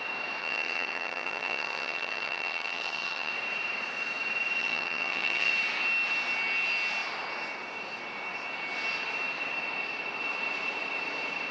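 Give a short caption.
Hawker Siddeley Dominie T1 jets taxiing, their Bristol Siddeley Viper turbojets giving a steady high whine over a loud rushing jet noise.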